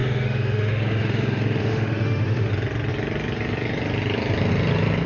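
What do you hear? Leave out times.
A small engine running steadily nearby.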